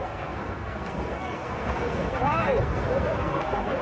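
Splashing of swimmers racing butterfly in a pool, as a steady wash of water noise. A voice calls out briefly about two and a half seconds in.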